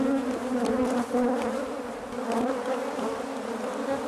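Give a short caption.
A mass of honeybees buzzing, a dense steady hum with single bees now and then darting close past the microphone. It is the sound of a disturbed, defensive colony that has just been smoked. A few short knocks on the wooden barn boards sound through it.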